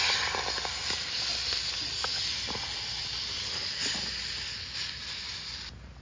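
Beef tendon stew poured into a hot cast-iron skillet over a charcoal fire, sizzling loudly with a hiss of steam that slowly eases off and cuts off suddenly about five and a half seconds in.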